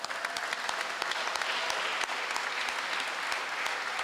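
Audience applauding, many hand claps overlapping into a dense steady patter.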